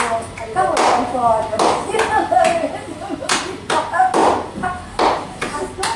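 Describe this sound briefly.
Hands clapping.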